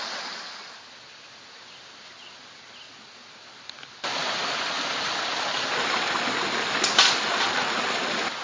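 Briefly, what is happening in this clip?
Mountain stream running over rocks.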